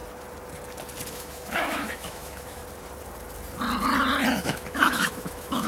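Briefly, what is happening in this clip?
Miniature pinschers growling in play while tugging at a toy: several short growls come and go.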